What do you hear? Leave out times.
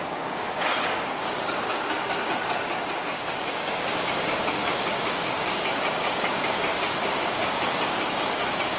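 Railway maintenance wagons of a freight train rolling past, wheels clattering steadily on the track.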